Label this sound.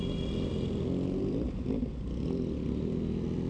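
motorcycle engine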